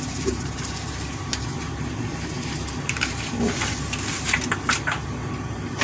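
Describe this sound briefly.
Paper seasoning sachet crinkling and rustling as it is shaken out over a pan of fish.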